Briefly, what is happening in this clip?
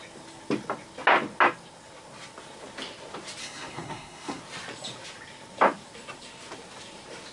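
Wood knocking on wood during hand carpentry: single sharp knocks and pairs of knocks at uneven intervals.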